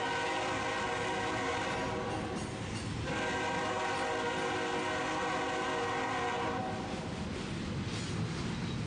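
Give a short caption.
CSX locomotive's multi-chime air horn blowing in separate blasts.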